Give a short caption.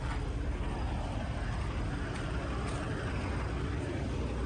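Steady low rumble of idling semi-truck diesel engines.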